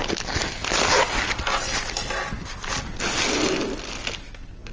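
Plastic packaging crinkling and rustling as it is unwrapped and handled, loudest about a second in and dying away about four seconds in.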